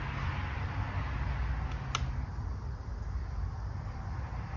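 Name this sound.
push button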